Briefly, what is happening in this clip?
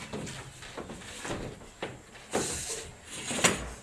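Hammer blows on wooden formwork for a concrete roof slab, nailing the plywood shuttering sheets down.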